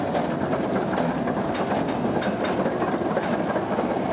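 Vekoma steel roller coaster train climbing the chain lift hill: a steady mechanical clatter of the lift chain with a rapid run of clicks from the anti-rollback dogs.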